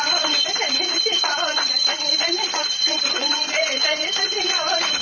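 Voices singing a Hindu aarti hymn in worship, with a puja hand bell ringing steadily underneath.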